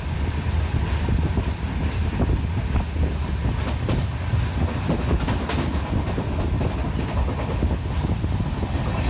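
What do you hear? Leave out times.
Sleeper coach of an express train running at speed, heard from its open door: steady clickety-clack of the wheels over the rail joints with rushing air.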